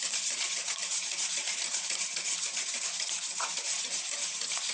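Wire whisk beating margarine and eggs in a stainless steel bowl: a fast, even run of metal clicks and scrapes as the wires strike the bowl.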